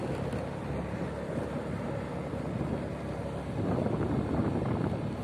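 Riding a motorcycle: the engine runs steadily under road noise and wind rushing over the microphone, growing a little louder about two-thirds of the way through.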